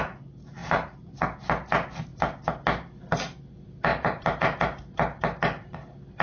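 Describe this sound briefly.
Chef's knife cutting fresh strawberries on a wooden cutting board. A few scattered taps come first.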